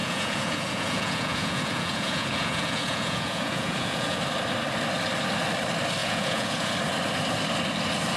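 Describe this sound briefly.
John Deere S780 combine harvesting wheat and unloading on the go, running alongside a John Deere 9570RX track tractor pulling the grain cart: a steady drone of diesel engines and threshing machinery.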